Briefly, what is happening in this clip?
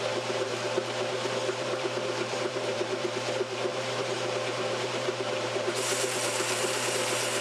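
1968 Kenmore top-loading washer agitating a load: a steady machine hum from the motor and drive as the agitator churns the clothes through the water.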